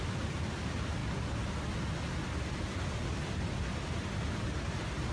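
Steady roar of a waterfall and of the torrent it sends pouring across the road.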